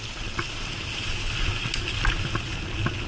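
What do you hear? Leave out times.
Mountain bike rolling along a dirt trail: steady tyre noise on dirt and gravel, broken by scattered sharp clicks and rattles from the bike over bumps.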